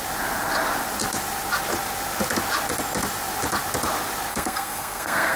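Typing on a computer keyboard: scattered, irregular key clicks, fairly faint.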